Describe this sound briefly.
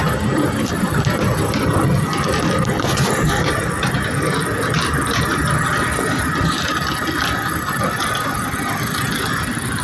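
Model diesel locomotive and freight cars running on the track.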